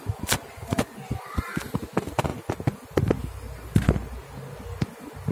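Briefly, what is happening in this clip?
Irregular sharp clicks and knocks.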